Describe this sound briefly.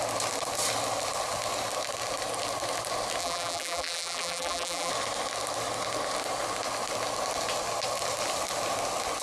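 Honey sizzling and crackling against a red-hot metal ball.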